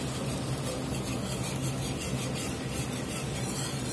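Wire whisk stirring milk gravy in a cast-iron skillet, its wires rasping steadily against the pan bottom as the roux and milk are worked together and thicken.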